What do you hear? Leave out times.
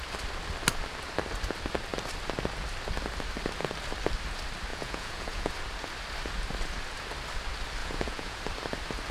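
Heavy tropical rain falling on dense rainforest foliage: a steady hiss with many separate drops ticking close by, over a low rumble.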